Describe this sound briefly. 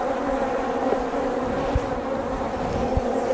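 Honey bees of a strong colony humming steadily around an opened hive.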